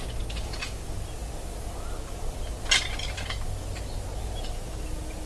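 Outdoor background: a steady low rumble with a few short, high chirps and clicks scattered through it, the sharpest about two and a half seconds in.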